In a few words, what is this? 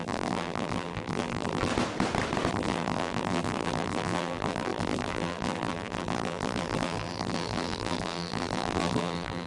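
fireworks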